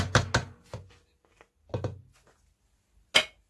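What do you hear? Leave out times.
A spoon knocking and scraping against the cooking pan and serving vessel as chicken in gravy is spooned onto a layer of rice for biryani.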